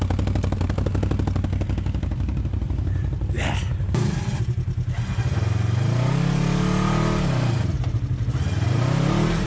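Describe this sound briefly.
Side-by-side buggy engine idling.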